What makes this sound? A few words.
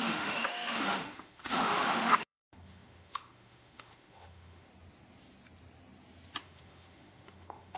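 stick blender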